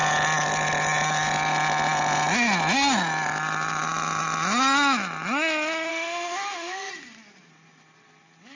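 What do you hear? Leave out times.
Small nitro engine of a radio-controlled car, idling with a steady buzz and blipped again and again. Its pitch sweeps up and falls back in many short revs, with a couple of brief lulls.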